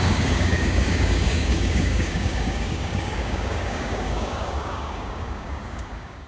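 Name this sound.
freight train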